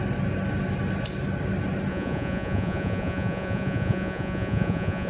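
TIG welding arc on 316L stainless pipe, struck about half a second in for a fusion tack: a steady high hiss over a constant low hum. The amperage is too low to fuse the tack properly, by the welder's own account.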